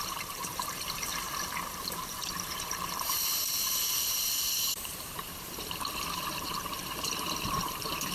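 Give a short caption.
Scuba diver breathing through a regulator underwater.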